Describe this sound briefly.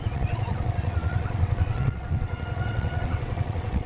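Level-crossing warning bell ringing steadily, with its flashing lights on, as the 923-type Doctor Yellow Shinkansen inspection train creeps toward the crossing, over a steady low rumble.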